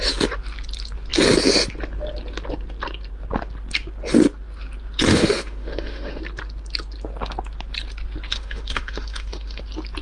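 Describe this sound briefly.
Close-up eating sounds of spicy noodles with crayfish tails.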